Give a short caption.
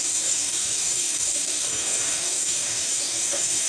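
Steady background hiss, strongest in the high frequencies, with a few faint soft taps spread through it.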